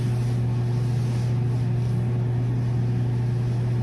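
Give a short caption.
A steady low hum with no change in pitch or level.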